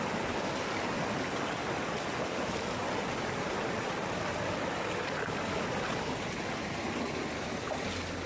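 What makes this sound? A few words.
stream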